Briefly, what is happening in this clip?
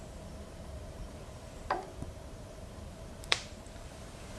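A few short, sharp metallic clicks and a knock from the clamping lever on the swivel cutter head of a D-bit tool and cutter grinder as it is loosened and locked again to reset the grinding angle, over a faint steady hum.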